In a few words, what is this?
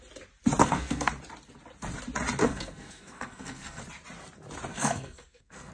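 dog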